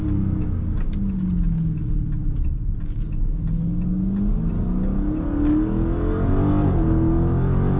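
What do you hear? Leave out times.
Dodge Charger Scat Pack's 392 (6.4-litre) Hemi V8 with a mid-muffler-deleted exhaust, heard from inside the cabin under hard acceleration.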